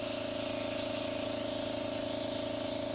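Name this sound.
airbrush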